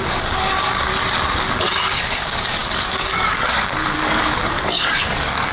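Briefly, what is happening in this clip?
Chicken fried rice sizzling in an iron kadai on high heat while cooked rice is stirred in, a metal spatula scraping and clicking against the pan now and then over a steady frying hiss.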